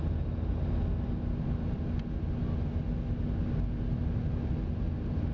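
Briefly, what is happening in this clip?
Steady engine and airflow noise inside a passenger aircraft's cabin during the climb after takeoff: a deep, even rumble with a constant low hum running through it.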